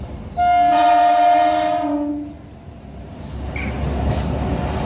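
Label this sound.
train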